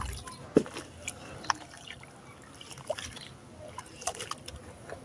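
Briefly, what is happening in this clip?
Wet sand-cement being crumbled and squeezed by hand in a basin of water.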